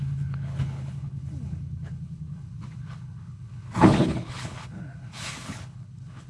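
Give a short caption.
Wooden boards being shifted and set down in an attic.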